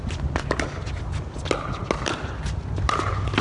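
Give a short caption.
Pickleball rally.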